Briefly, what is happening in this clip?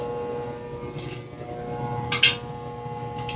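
Electric hair clippers running with a steady buzz as they cut through long hair, a layer at a time. Two short sharp clicks break in.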